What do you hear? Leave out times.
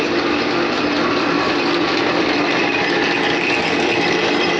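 1909 Hendey 8-speed engine lathe running under power: a steady mechanical hum and whine from its belt-driven motor, headstock and gearing.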